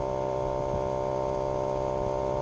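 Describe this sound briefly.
Small vintage two-stroke moped engine running under way at a steady speed.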